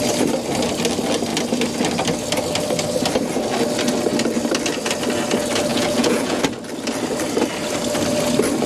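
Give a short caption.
Cordless drill spinning a Ridgid K9-204 FlexShaft drain-cleaning cable inside a clogged kitchen sink drain.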